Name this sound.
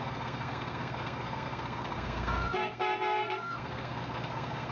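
truck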